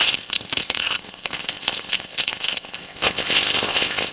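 Nylon stuff sack rustling and the poles of a folding camp chair clicking and clacking as the chair is pulled from its bag and unfolded. A quick run of sharp clicks through the first three seconds gives way to a softer fabric rustle.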